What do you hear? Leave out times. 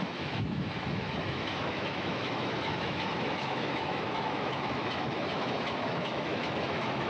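Passenger train coaches rolling along the track, a steady rumble with wheels clicking over rail joints.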